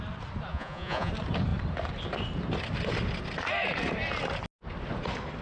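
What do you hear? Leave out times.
Wind buffeting the microphone, with distant shouts and calls from players across a baseball field and scattered sharp clicks.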